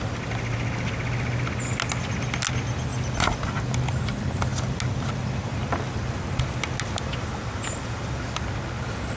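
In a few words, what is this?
woodland ambience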